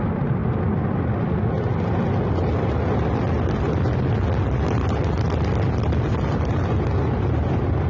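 Rocket launch heard from across the water: a loud, steady rumble of the rocket engines, with dense crackling setting in about one and a half seconds in.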